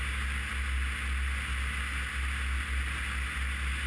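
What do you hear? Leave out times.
Cessna 140 light plane in flight: a steady engine and propeller drone under heavy wind rush buffeting a microphone mounted outside the airframe.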